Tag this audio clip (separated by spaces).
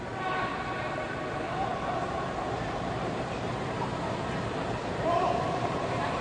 Central Trains ambience Train Public City York Main